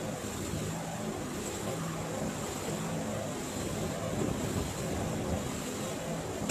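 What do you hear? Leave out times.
A pickup truck towing an empty flatbed trailer drives slowly past, its engine faint and steady.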